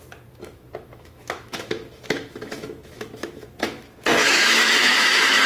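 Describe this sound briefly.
Plastic clicks and knocks as a small personal blender's jar of peeled garlic cloves is closed and set onto its base.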